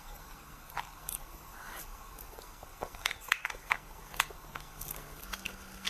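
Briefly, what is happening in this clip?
Close-miked eating sounds: wet clicks and smacks of the mouth as spoonfuls of a soft dessert are taken from a spoon and chewed, with irregular short clicks throughout.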